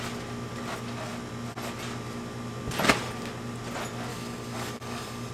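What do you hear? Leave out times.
Trampoline mat and springs thudding and creaking under someone's jumps and flips.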